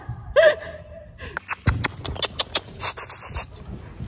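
Two loose horses moving around an indoor sand arena. There is a short pitched sound about half a second in, then a quick run of sharp clicks and knocks for about two seconds, with a breathy hiss near the end.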